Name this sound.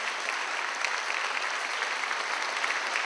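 applause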